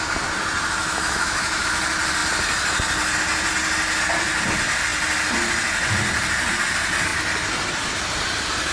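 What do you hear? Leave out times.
Forklift engine running, its pitch shifting in steps as it works.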